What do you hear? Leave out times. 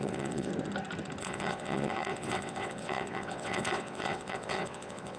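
A bicycle and its mounted camera rattling while rolling over bumps.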